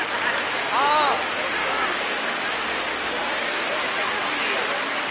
Rue Saint-Sulpice, Montréal, QC, Canada - Notre-Dame Basilica of Montreal & Place D’Armes
Recording of multiple groups of people playing and enjoying their time in the public space across the Basilica. Multiple languages are being spoken, highlighting some of the cultural diversity Montreal represents. A bell is struck in the background.
Montréal, Québec, Canada